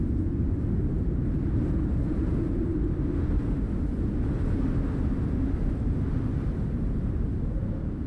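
A low, steady rumble with its weight in the deep bass, fading out over the last two seconds.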